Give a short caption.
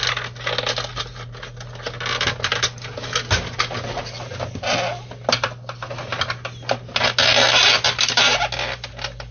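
Plastic parts of a disassembled Canon Pixma MG5520 printer being worked loose by hand: irregular clicks, snaps and rattles of hard plastic against plastic.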